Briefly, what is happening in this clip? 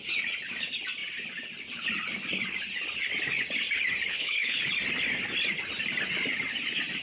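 A large flock of young FFG chicks, about 20 days old, peeping and cheeping together in a dense, continuous chatter.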